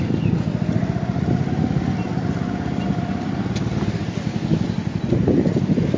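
Motorcycle engine running as the bike is ridden at low speed, heard from the rider's seat.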